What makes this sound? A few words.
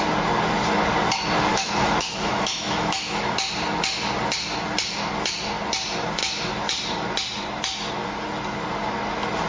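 hammer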